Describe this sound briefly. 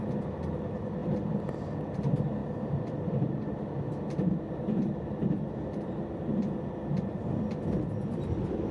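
Inside the cabin of a JR Hokkaido 789-series electric express train running at speed: a steady rumble of wheels on rail with a constant hum.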